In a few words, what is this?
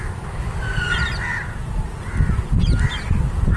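crow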